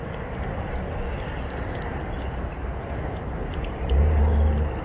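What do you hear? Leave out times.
Small campfire crackling faintly with scattered light pops over a steady low rumble.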